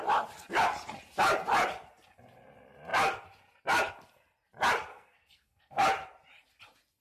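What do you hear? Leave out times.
A dog barking over and over in quick runs of short, sharp barks at a rooster squaring up to it.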